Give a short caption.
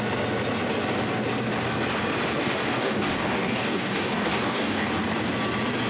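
Freight train cars rolling past close by: a loud, steady rumble and clatter of steel wheels on the rails.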